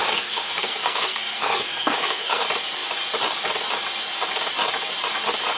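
Electric hand mixer running steadily with a high whine, its wire beaters whisking a thin batter and clicking and rattling against a glass bowl.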